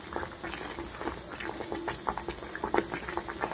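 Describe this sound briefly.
Semolina halwa bubbling and popping in a frying pan as a spatula stirs through it: a faint, irregular patter of many small pops.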